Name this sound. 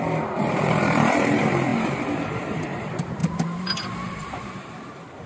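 vehicle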